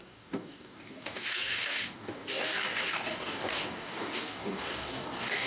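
A stack of scrapbook papers being handled on a cutting mat: a light knock, then paper sliding and rustling, loudest about two seconds in, carrying on more softly after.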